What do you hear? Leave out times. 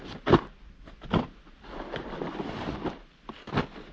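Dry maize plants and husks rustling as cobs are picked by hand.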